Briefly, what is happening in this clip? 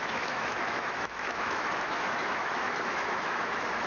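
Audience applauding steadily, a dense, even clapping.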